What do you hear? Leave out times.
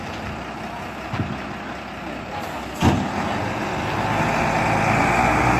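Mercedes-Benz tanker fire engine's diesel engine running and growing louder as it pulls out.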